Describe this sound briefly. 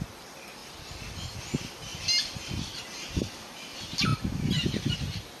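Short, high-pitched chirps repeated at irregular intervals, some as quick falling sweeps and trills, over irregular low rumbling bursts.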